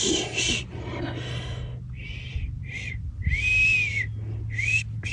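A person whistling softly and breathily in short notes, some rising and some arching up and down, with a quick run of short whistles near the end.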